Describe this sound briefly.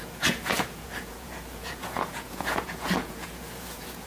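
Small dog scratching, pawing and digging at his padded fabric bed while rooting around with a tennis ball: irregular quick scratches and thumps.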